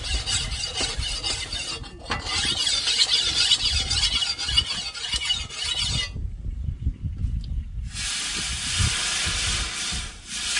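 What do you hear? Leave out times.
Steel knife blade being sharpened.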